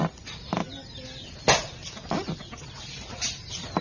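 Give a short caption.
Chickens clucking now and then in short calls.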